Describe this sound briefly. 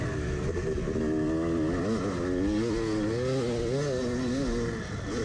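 Yamaha 250 two-stroke dirt bike engine revving hard as the bike is ridden around a motocross track, its pitch climbing and dropping with throttle and gear changes.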